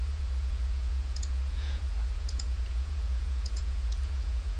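Computer mouse clicks, a few single and double clicks spread a second or so apart, over a steady low hum.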